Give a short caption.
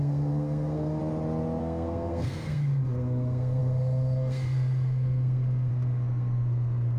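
Toyota Celica GT-Four's turbocharged four-cylinder engine heard from inside the cabin while driving.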